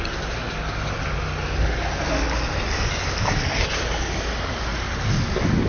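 Outdoor ambience dominated by a steady low rumble of wind buffeting the microphone.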